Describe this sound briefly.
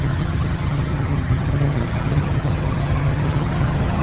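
Road traffic on a busy street: a steady rumble of passing cars' engines and tyres.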